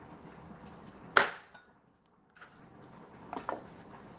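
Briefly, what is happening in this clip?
A meat cleaver chopping cooked chicken on a plastic cutting board.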